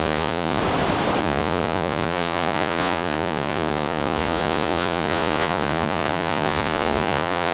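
Ocean surf washing up a beach, a steady wash of breaking waves and foam that swells louder as a wave surges in near the end, with wind on the microphone.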